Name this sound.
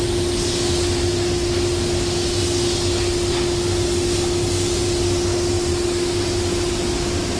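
spray gun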